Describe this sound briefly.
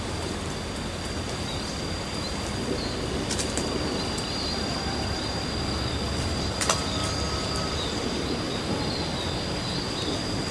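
Water trickling in a small stream under a steady, high insect drone.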